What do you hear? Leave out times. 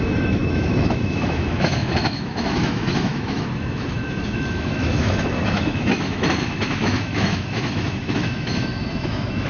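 Double-stack container well cars of a CSX freight train rolling past on a curve: continuous heavy rumble with wheels clacking over rail joints and a steady high squeal of wheels against the curving rail.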